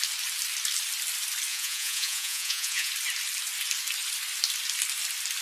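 Steady rain falling: a quiet, even hiss of many drops, with scattered small drop ticks.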